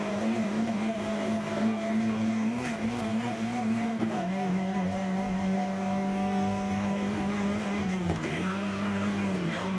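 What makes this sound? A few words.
car engine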